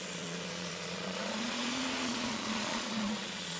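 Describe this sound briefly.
Light Pro pulling tractor's engine running hard under load as it drags the weight-transfer sled: a steady drone.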